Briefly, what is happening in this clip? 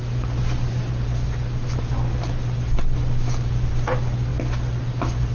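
2020 Topps Heritage baseball cards being thumbed through by hand: a soft, scattered run of light flicks and slides of card stock over a steady low hum.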